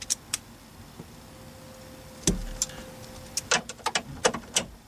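Socket wrench clicking and tapping as the 7mm mounting bolts of a car stereo are tightened in the dash: scattered sharp clicks, a dull thump about halfway through, and a quicker run of clicks near the end.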